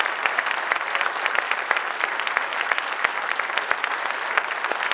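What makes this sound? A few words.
audience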